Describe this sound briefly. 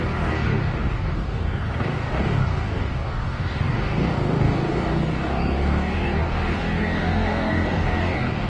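Road traffic heard from a moving motorbike: a steady, loud rumble of engines and road noise as it passes trucks, a bus and cars held up in a traffic jam.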